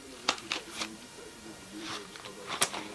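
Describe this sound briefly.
Cardboard-and-plastic pencil packaging being opened by hand: irregular crinkling and tearing with scattered sharp crackles.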